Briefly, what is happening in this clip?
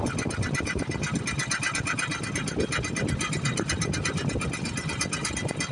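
A small engine running steadily, with an even, rapid pulsing.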